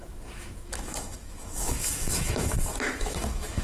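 Cardboard carton being opened by hand: the box lid slides and scrapes off, with scattered light knocks and taps of cardboard, the loudest knock near the end.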